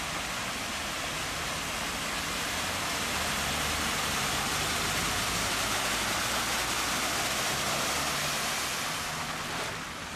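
Cars driving through shallow floodwater on a street: tyres hissing and splashing through the water over a low engine hum. The spray swells to its loudest as a minivan ploughs through about halfway in, then quietens near the end.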